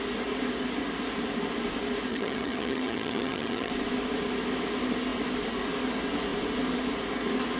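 Steady hum of a running fan motor, with a few constant tones in it. A faint tick comes near the end.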